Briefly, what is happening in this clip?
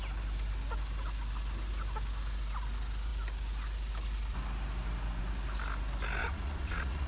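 Broiler chickens packed in transport crates give short clucks and squawks in two clusters.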